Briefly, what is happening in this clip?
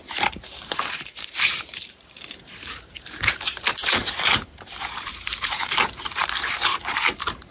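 Slime and soft modelling clay being pressed, pulled and stretched by hand, giving irregular sticky crackles, pops and squelches.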